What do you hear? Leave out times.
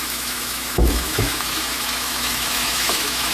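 Diced raw chicken breast sizzling steadily in hot vegetable oil in a nonstick pan while it is stirred with a wooden spoon, with a few light clicks of the spoon.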